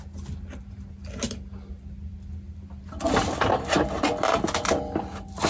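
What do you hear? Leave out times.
Hand work on a mower seat: scattered clicks and knocks with bouts of scraping.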